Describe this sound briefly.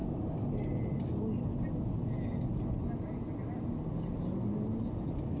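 Steady road and engine noise heard inside a moving car's cabin: an even, low rumble with no sudden events.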